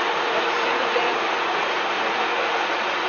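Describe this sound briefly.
1993 Cadillac Fleetwood lowrider idling steadily, a low hum with a hiss.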